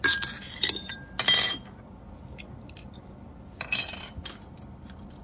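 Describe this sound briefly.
Small metal parts and tools of an Abu Garcia Ambassadeur 1500C baitcasting reel clinking and tapping in irregular light clicks as the reel is worked on by hand.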